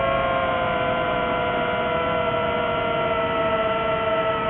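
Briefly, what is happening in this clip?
DJI FPV quadcopter's motors and propellers whining: several steady tones together, the pitch drifting slowly up and down with the throttle.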